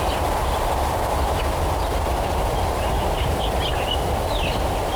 Lieyu Township, Kinmen County - Birds singing
Birds singing, Forest, Wind, Beside the lake
Zoom H2n MS +XY